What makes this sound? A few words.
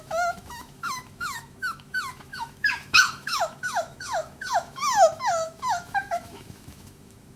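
dog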